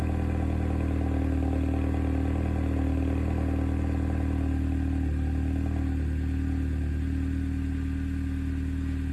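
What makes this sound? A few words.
car exhaust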